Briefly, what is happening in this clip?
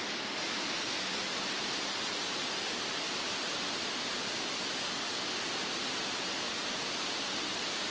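A 70-foot waterfall rushing, a loud and unchanging wash of falling water.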